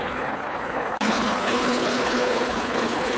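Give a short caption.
Jet airliner engine noise: a steady rush that slowly grows louder.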